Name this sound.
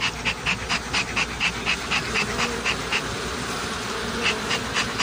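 bee smoker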